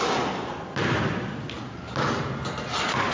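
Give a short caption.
A basketball dunk in an echoing gym: a series of sharp slams and thuds as the ball is jammed through the hoop and the steel rim is grabbed and rattled.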